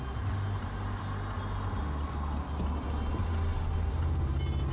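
Car engine idling, heard inside the cabin as a steady low rumble, with faint traffic noise around it.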